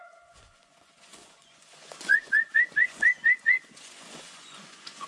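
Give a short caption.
Someone whistling to call hunting hounds: repeated runs of quick, high chirping whistles.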